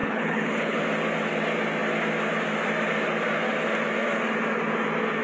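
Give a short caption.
Tractor diesel engines running steadily under load as a tractor is towed out of deep mud, a constant drone with no revving.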